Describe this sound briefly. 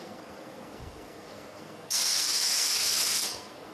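Gravity-feed spray gun spraying reduced polyester primer: three loud bursts of air hiss.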